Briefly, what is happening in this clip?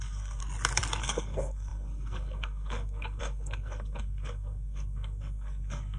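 Biting into a burrito with a pan-toasted tortilla and chewing it close to the microphone.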